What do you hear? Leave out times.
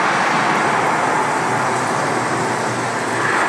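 Artificial indoor rainstorm: sprayed water pouring down onto a shallow pool and wet pavement in a steady, loud hiss that swells and eases a few times.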